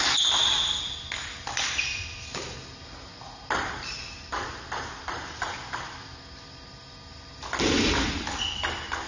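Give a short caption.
Table tennis ball clicking off the rackets and the table in quick, even rallies.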